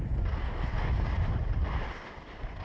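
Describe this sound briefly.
Skis scraping and hissing over packed snow in a series of turns, with wind buffeting a body-worn action camera's microphone in low gusts, strongest in two spells in the first and middle parts.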